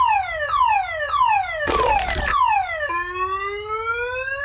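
Car alarm sounding as a repeating falling whoop, a little under two a second, which switches about three seconds in to one long, slowly rising tone. A short loud burst of noise cuts across it about two seconds in.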